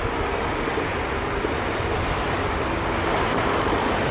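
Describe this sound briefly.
Boeing 737 jet airliner on final approach and landing, its engines a steady, even rumble.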